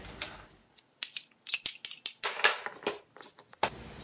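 Blueberries and pomegranate seeds dropping into a glass swing-top bottle: an irregular run of light clicks and taps against the glass, starting about a second in and stopping shortly before the end.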